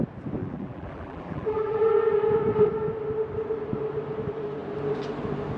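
Whistle of a class 52 steam locomotive: one long steady blast that starts about a second in and fades near the end.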